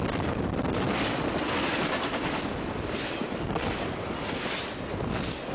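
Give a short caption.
Norfolk Southern double-stack intermodal train passing at speed close by.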